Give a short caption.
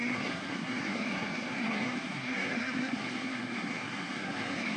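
Tugboat's diesel engine running steadily under power as it works a barge, with its propeller wash churning the water.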